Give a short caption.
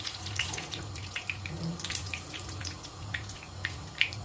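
Pişi dough deep-frying in hot oil in a pan: the oil sizzles with scattered crackles and sharp pops.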